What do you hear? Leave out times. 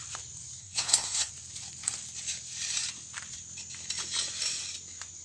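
A long-handled hoe chopping and scraping into dry dirt in irregular strokes, with loose earth crumbling, as soil is dug away from a cassava plant's roots.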